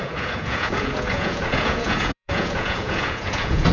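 Rattling and clicking of a wheeled hospital stretcher being pushed along a corridor, with people walking alongside. The sound cuts out completely for a moment a little over two seconds in.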